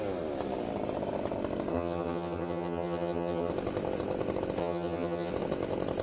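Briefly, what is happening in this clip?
Gas two-stroke Stihl chainsaws running.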